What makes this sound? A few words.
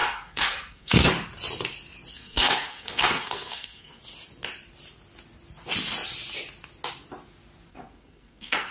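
slime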